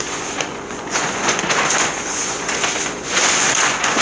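Large paper plan sheets rustling and crackling as they are turned over and spread flat on a table, in uneven bursts with the loudest crackle about three and a half seconds in.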